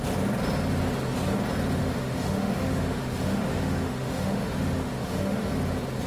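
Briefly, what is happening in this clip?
Tractor engine running steadily, with an even low pulsing.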